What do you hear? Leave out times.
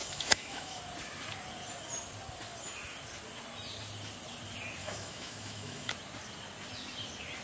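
Steady high-pitched drone of insects, with faint bird chirps and a few sharp clicks.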